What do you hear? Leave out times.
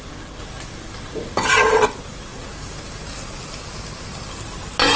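Chef's knife chopping parsley on a wooden cutting board.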